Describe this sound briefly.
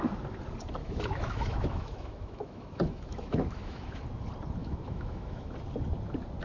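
Wind buffeting the microphone over choppy water, with small waves lapping against a plastic sit-on-top kayak's hull. A few short knocks.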